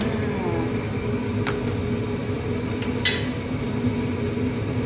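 Steady low mechanical hum, with two short light clicks, one a little under two seconds in and one just past three seconds.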